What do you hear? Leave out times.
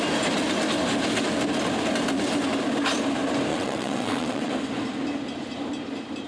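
Freight train of empty steel grain hoppers rolling past, wheels clattering over the rail joints.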